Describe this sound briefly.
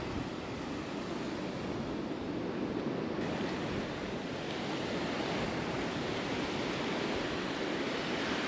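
Ocean surf: small waves breaking and foam washing up a flat sand beach in a steady rush.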